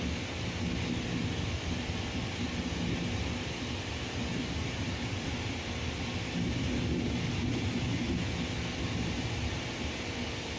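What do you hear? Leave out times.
Distant jet airliner engines rumbling across an airfield, a low steady roar that swells and fades unevenly.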